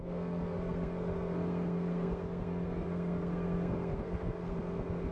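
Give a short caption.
Mercury F100 four-stroke outboard motor pushing a small aluminium boat along at a steady cruise, a steady engine drone over hull and water noise.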